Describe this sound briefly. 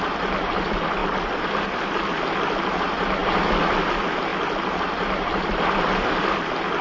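Small creek running in a shallow riffle over rock ledges.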